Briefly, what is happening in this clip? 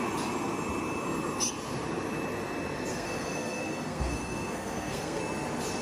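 Paper cutlery molding machine running: a steady roar of air, such as from its side-mounted ring blowers, with a faint high whine held throughout.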